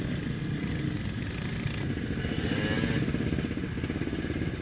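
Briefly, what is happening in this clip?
Dirt bikes riding in a group, their engines running steadily.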